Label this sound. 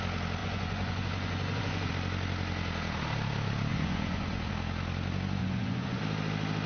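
car engine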